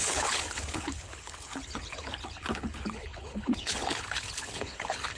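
Small hand dip net being swept through shallow creek water, with irregular splashes and sloshing; the loudest splash comes just under half a second in.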